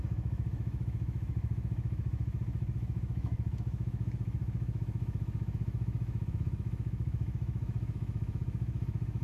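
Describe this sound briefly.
Bajaj Dominar's single-cylinder engine running steadily in gear on a paddock stand, with a fast, even low pulse, driving the chain and the spinning rear wheel.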